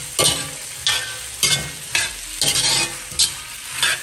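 A steel ladle stirs and scrapes fried chicken cubes and vegetables in a hot black wok, clanking against the pan about every half second over a steady sizzle.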